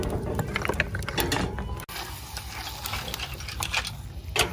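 Snail shells clicking against the metal bars of a charcoal grill grate as they are set down one after another, in irregular light clicks.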